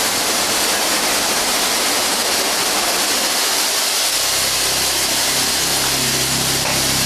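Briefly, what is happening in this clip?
Shower running: a handheld shower head spraying water in a steady, even hiss.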